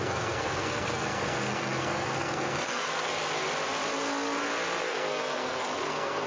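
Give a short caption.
Two drag-racing cars' engines revving hard while staged at the starting line.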